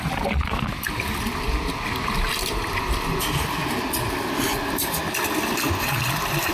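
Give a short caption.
Wind rumbling on the microphone over shallow seawater.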